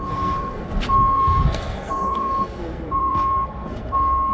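Vehicle reversing alarm beeping: a single steady high tone about once a second, each beep about half a second long, over a low rumble.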